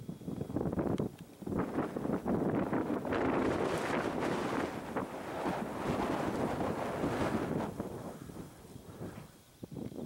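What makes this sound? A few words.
wind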